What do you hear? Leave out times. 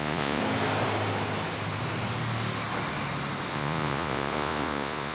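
Suzuki Satria FU 150 single-cylinder four-stroke engine running steadily, just refitted with a new clutch housing.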